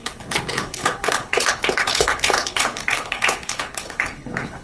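A small audience clapping: a few seconds of quick, irregular handclaps that thin out and stop near the end.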